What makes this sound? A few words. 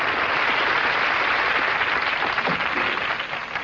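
audience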